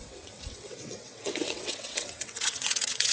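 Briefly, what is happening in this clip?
Rustling and crinkling of plastic packaging being handled as a microphone is taken out of its case, with a few light clicks and taps.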